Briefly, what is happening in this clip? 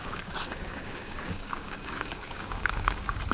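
Tall dry grass rustling and crackling with many small snaps as a person stalks slowly through it.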